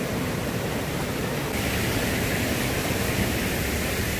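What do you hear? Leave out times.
Waterfall: a steady rush of falling water.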